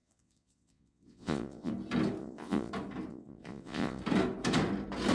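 A piece of pork fat held in grill tongs, rubbed back and forth across a hot charcoal grill's grate in repeated scraping strokes, starting about a second in. This is greasing the grate before the meat goes on.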